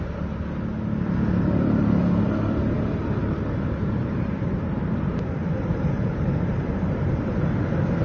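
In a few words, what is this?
street ambience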